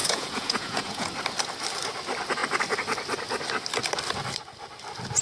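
Rotten dry wood being broken and torn off by hand for kindling: a run of crackles and snaps, with one sharp snap about four seconds in.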